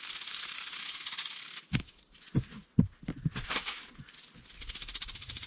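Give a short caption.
Paper towel rubbing and rustling against small steel revolver parts, broken by frequent light clicks and knocks of metal parts being handled.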